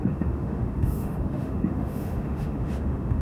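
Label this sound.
computer mouse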